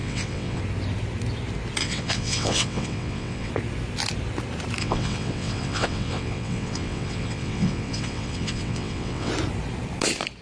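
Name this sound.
party popper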